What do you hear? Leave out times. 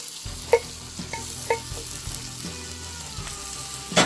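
Cooked shrimp tipped into a pan of onions and spices frying in coconut oil, sizzling steadily.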